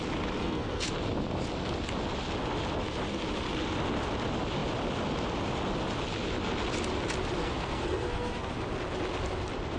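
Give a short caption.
Wind rushing over the microphone while a Onewheel GT-S electric board is ridden fast over packed dirt, with the tyre rolling and a faint steady whine from its hub motor. There are a few small clicks along the way.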